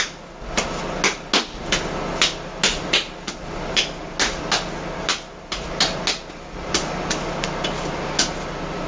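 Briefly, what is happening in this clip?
Hands shaping bread dough into balls in a wooden bowl.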